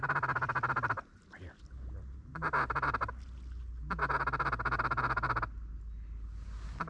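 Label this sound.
duck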